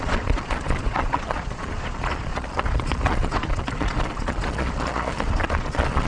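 Mountain bike riding down a steep rocky trail: a dense, irregular clatter of tyres hitting rocks and the bike rattling, over a steady low rumble.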